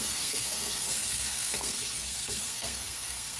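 Sliced onions and garlic sizzling in hot oil in an aluminium pot while a wooden spoon stirs them, with a few light knocks of the spoon against the pot in the second half.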